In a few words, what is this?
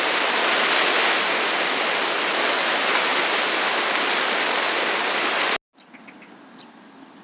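wind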